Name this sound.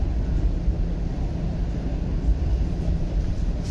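streetcar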